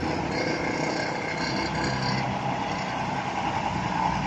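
Mercedes-Benz 917 truck's diesel engine running steadily as the truck drives slowly by.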